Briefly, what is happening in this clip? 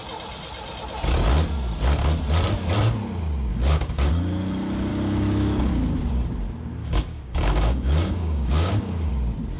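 1975 Jeep CJ5's engine cold-started.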